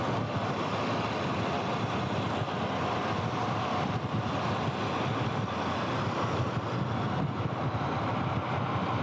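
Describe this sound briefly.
Loud steady road noise while riding a motorcycle in city traffic: wind rushing over the microphone with the bike's engine and traffic underneath.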